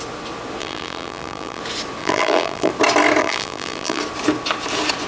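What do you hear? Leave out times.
A sheet of paper being folded and creased by hand on a tabletop.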